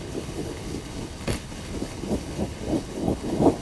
Bourguignons, France - Mole digging
This strange recording is simply a mole digging a tunnel. I saw a mound moving, so walking very cautiously, I put a contact microphone into the mound... and I heard it was working. Great ! As this, you can hear it digging (very deaf small sound) and after pushing the clay outside (noisy clay movements). And again and again and again. At the end of the recording, the microphone made a jump into the mound, collapsing !